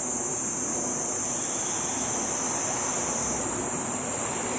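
Cicadas singing in a steady, high-pitched, unbroken drone, over a steady low rushing background noise.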